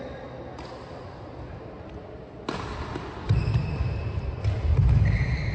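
Badminton singles rally: a racket strikes the shuttlecock with a sharp crack about two and a half seconds in, followed by the players' feet thudding on the court during quick footwork.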